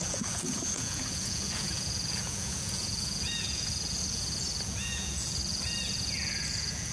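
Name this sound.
insect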